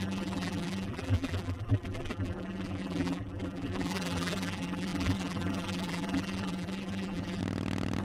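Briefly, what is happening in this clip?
Harley-Davidson Forty-Eight's air-cooled 1200 cc V-twin with Vance & Hines exhaust, under way: the engine note climbs, broken by several brief dips as the throttle closes, as at gear changes.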